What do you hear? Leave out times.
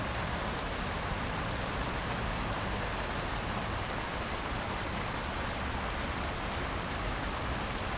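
Steady rushing and splashing of falling water.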